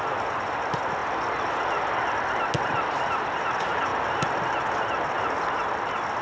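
Birds calling in the distance, a quick run of short repeated calls, over a steady outdoor hiss. One sharp click about two and a half seconds in.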